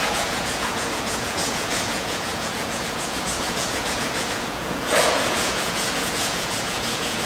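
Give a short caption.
Hand-sanding a painted canvas: continuous scratchy rubbing strokes over its surface.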